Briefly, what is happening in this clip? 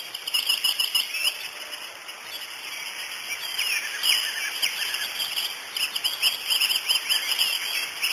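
Kestrels calling at a cliff nest: rapid, shrill, repeated chirping notes that come in bursts.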